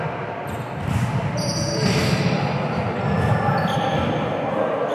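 Volleyballs being struck and bouncing on an indoor court, over a continuous din of play in the gym.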